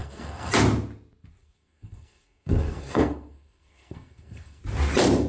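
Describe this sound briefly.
Latex balloons bursting under studded football boots.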